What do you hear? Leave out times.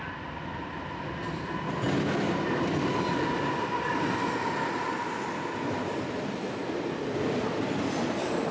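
Freight train passing.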